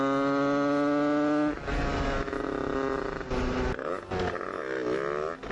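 Go-kart engine revving steadily higher under acceleration, then cutting back abruptly about one and a half seconds in as the throttle comes off; after that it runs unevenly, its pitch rising and falling as the kart slows into a turn.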